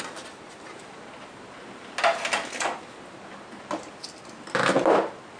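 Plastic bottom case of a Samsung NP305E7A laptop being lifted off and handled: a short scraping rattle about one and a half seconds in, a small click, then a louder clatter ending in a sharp knock about four and a half seconds in.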